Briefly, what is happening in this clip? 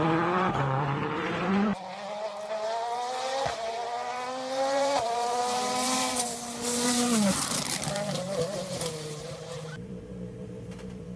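1.6-litre turbocharged four-cylinder World Rally Car engines at full stage pace. The first revs up and down as it drifts through a snowy hairpin.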